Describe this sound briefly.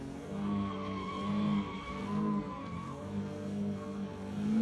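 Drift car's engine held at high revs with the pitch rising and falling as the throttle is worked, with tyres squealing, heard from inside the roll-caged cabin.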